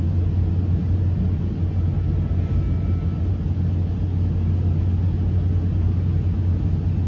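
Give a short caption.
SunRail commuter train in motion, heard from inside the passenger coach: a steady low rumble that keeps an even level throughout.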